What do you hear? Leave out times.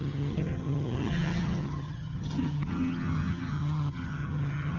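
Enduro dirt-bike engines revving hard as the bikes ride past, the pitch climbing and dropping again and again with throttle and gear changes. The sound swells as each bike nears and fades as it goes by.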